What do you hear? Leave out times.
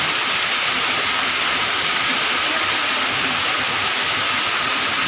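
Waterfall pouring down a rock face and splashing into the pool below: a loud, steady hiss of falling water.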